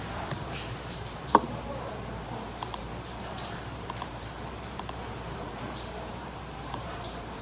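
Scattered clicks of a computer being worked during video editing: single clicks and quick double clicks, with one louder click about one and a half seconds in.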